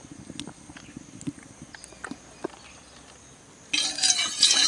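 A few faint clicks, then about four seconds in a loud crackling sizzle of hot mustard oil frying in an iron kadai over a wood fire starts suddenly.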